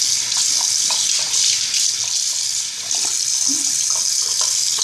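Bathroom sink tap running steadily, with small splashes of water as a face is washed under it.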